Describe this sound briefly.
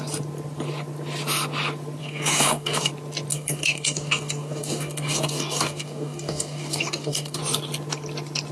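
Close-miked eating of chewy rice-cake tteokbokki in a creamy sauce: soft chewing and wet mouth sounds, with small clicks of wooden chopsticks and a wooden spoon against the pan. A steady low hum runs underneath.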